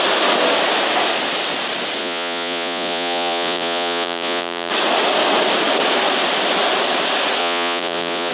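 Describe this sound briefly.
Steady rushing of sea surf.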